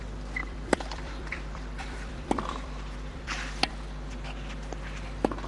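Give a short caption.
Tennis rally on a clay court.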